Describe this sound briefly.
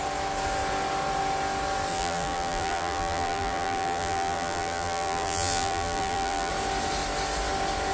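Electric pressure washer running steadily, its pump motor whining at one fixed pitch under the hiss of the water jet spraying an air-conditioner condenser coil. It starts suddenly as the trigger is pulled.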